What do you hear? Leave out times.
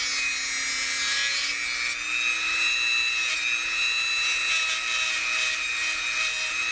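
Dremel rotary tool with a sandpaper drum running at high speed in a steady high whine, sanding and smoothing a steel lock pick cut from drain snake.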